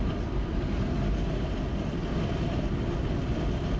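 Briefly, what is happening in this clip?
Wind buffeting the microphone: a loud, steady rumbling rush with no distinct tones, heaviest in the low end.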